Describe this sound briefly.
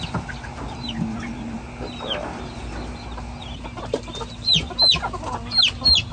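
Baby chick peeping loudly and insistently.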